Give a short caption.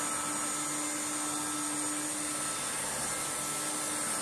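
Hoover Turbomaster U5078 upright vacuum cleaner running with a steady motor hum and whine.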